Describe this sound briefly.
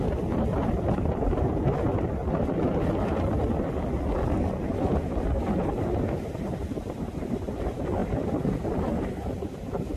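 Strong gale-force wind buffeting the phone's microphone over heavy surf, with storm waves on a large lake breaking and spraying against a concrete breakwall and concrete blocks.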